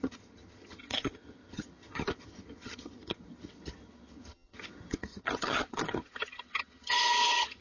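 Thin copper strips handled on a wooden workbench: scattered light metallic clicks and taps, then a quick run of clinks about six seconds in. Near the end comes a loud, steady-pitched buzz lasting about half a second.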